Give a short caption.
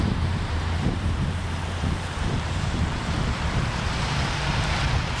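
Heavy truck diesel engine running steadily, a constant low hum under a wash of outdoor noise.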